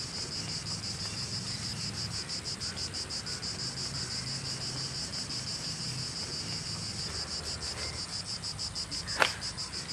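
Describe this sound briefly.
Steady chorus of forest insects, a high, fast-pulsing trill like crickets that runs on without a break.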